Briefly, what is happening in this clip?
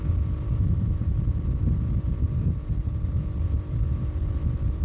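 1976 Chrysler 75 hp two-stroke outboard motor running steadily under load as it tows a water skier, with wind buffeting the microphone.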